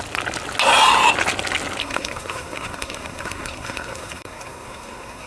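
Food sizzling and crackling in hot oil in a cooking pan, with a louder rush of sizzle for about half a second near half a second in, fading toward the end.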